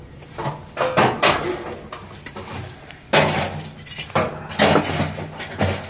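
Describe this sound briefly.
Irregular clattering knocks and clinks of metal cookware and a sheet-metal stove being handled.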